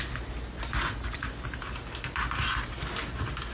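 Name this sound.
knife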